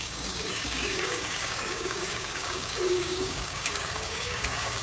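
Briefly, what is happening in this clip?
Ilish fish heads and taro frying in hot oil in a kadai: a steady sizzle, stirred with a ladle.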